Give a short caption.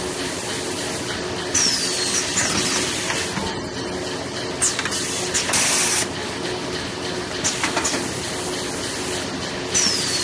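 Semi-automatic multi-roll toilet paper packing machine running with a steady hum.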